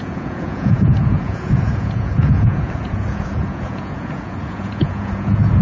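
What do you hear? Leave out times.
Irregular low thumps and rumble from walking with a phone on a handheld stabilizer: footfalls and handling bumps carried to the phone's microphone.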